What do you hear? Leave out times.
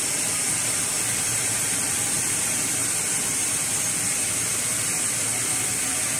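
Large log band saw cutting lengthwise through a sugi (Japanese cedar) log on its carriage: a steady, loud, high hiss of the blade in the wood over the machine running.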